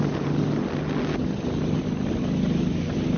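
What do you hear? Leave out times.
Motorboat engine running steadily under way, a low hum heard from aboard, with wind on the microphone.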